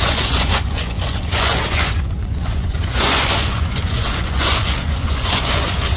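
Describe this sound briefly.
Dry rustling and crinkling noise in several bursts.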